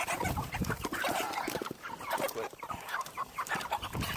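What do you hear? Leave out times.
Chickens clucking repeatedly, with short knocks and rustling from the birds and their crate.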